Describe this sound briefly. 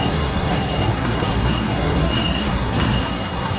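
Steady outdoor vehicle and traffic noise, a constant rumble.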